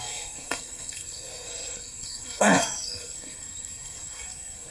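One short, cough-like burst from the eater about halfway through; otherwise quiet room tone with faint small noises.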